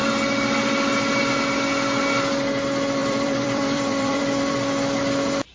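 Laguna 14BX bandsaw running free with the blade out of the wood, a steady motor hum; it stops abruptly near the end.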